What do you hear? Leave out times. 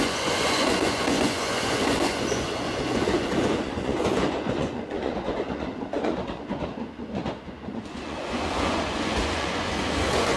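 Hankyu electric commuter train accelerating away from the platform.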